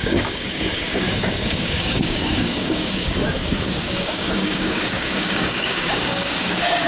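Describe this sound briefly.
Steam hissing from the '1500' Class 0-6-0 pannier tank locomotive No. 1501 as it moves off.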